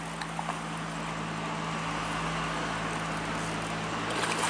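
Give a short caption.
Creek water running steadily over rocks.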